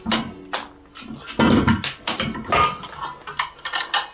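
Hands handling a boxed clay pigeon thrower's parts and packing: irregular rustling and clicking, with the loudest rustle a little under two seconds in.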